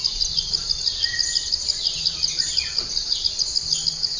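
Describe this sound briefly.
Nature ambience: a steady, rapidly pulsing insect trill, with birds chirping on and off throughout.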